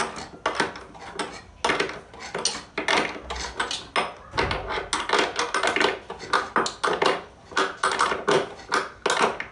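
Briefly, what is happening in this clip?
14 mm spanner clicking and clinking against the mounting nuts and bracket of a sewing machine clutch motor as the nuts are tightened, in quick, irregular metallic clicks.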